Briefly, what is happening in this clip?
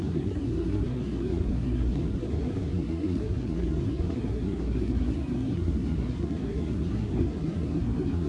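Steady low droning hum of background machinery, unchanging throughout.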